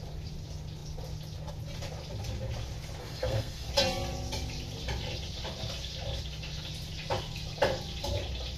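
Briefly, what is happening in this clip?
Cabbage and a kitchen knife handled on a wooden cutting board: a few scattered sharp knocks and rustles over a steady hiss and low hum.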